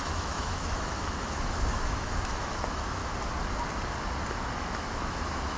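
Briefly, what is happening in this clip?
Wet snow falling, a steady hiss like light rain, with a low rumble underneath.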